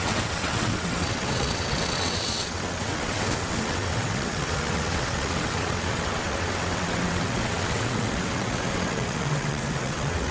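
Steady street noise of traffic and a running diesel engine, with a brief high tone about a second in.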